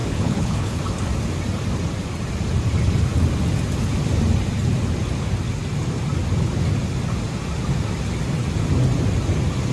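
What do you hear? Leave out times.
Thunderstorm.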